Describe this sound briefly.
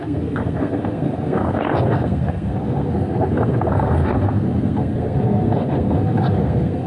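Off-road vehicle engine running steadily while driving along a sandy forest track, with wind rushing over the microphone.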